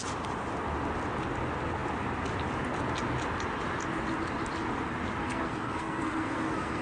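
Outdoor urban background with a steady low traffic rumble, a few faint clicks of a plastic fork against a foam takeout tray, and a faint steady hum joining about three and a half seconds in.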